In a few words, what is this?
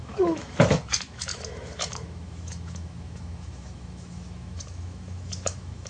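plastic packaging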